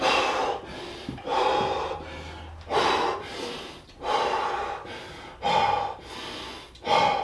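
A man breathing hard through his mouth, winded from burpees, with one loud, heavy breath about every second and a half.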